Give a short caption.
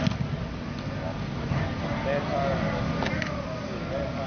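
Open-air ambience of a football practice: distant, indistinct voices of players and coaches over a steady low rumble.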